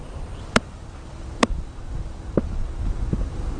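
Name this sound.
knock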